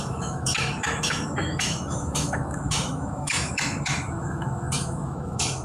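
Rose-ringed parakeet making short, sharp, high chirps and clicks, irregular at about two to three a second, thinning out toward the end.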